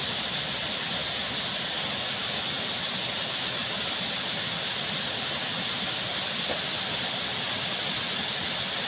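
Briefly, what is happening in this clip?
Waterfall plunging into a pool.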